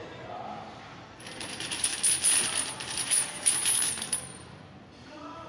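Heavy steel lifting chain clanking and rattling link against link as it is hoisted up, a dense run of metallic clinks lasting about three seconds that starts about one and a half seconds in.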